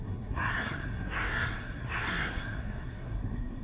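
A bird calling three times, each call about half a second long and under a second apart, over a faint steady low rumble of outdoor background that cuts off abruptly just before the end.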